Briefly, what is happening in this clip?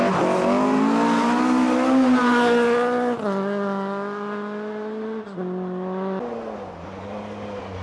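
Historic rally cars passing one after another at full throttle on a snowy stage, their engines revving high, the pitch climbing and dropping with each gear change.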